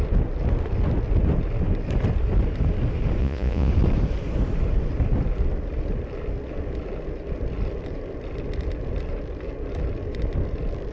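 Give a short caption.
Wind buffeting the microphone of a bicycle's rear-mounted camera while riding, over road and tyre rumble, with scattered light clicks and knocks from the bike and road.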